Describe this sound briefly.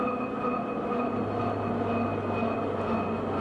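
Stanko engine lathe running under power, its headstock spindle turning the large chuck at about 214 RPM. A steady mechanical hum with a steady gear whine over it.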